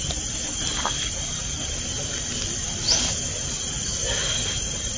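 Steady high-pitched drone of forest insects, several constant tones held together, with a few short whistled bird calls over it.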